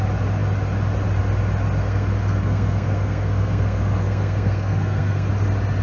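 Schutte 305 Linear CNC tool and cutter grinder running: a steady low hum under an even hiss, as the grinding wheel works a tool in a spray of coolant mist.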